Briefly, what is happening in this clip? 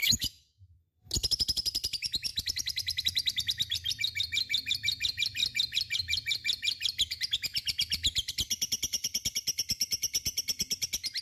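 A lovebird's long, rapid chattering trill ('ngekek').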